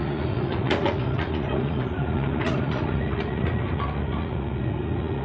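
Mini excavator's engine running steadily while it digs, with a few short metallic clanks from the machine about half a second in and again near the middle.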